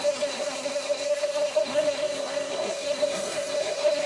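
Live-tool milling motor on the turret of a 2004 Haas SL-30TBB CNC lathe running steadily at 1,000 RPM: a steady mid-pitched tone over a hiss.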